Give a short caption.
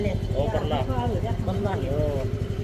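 Motor scooter engine idling with a steady, even pulse, under voices talking.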